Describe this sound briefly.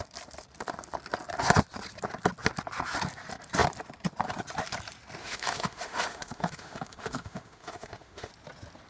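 Plastic wrapping on a trading-card blaster box crinkling and tearing as it is opened by hand, in irregular bursts with sharp clicks of handling.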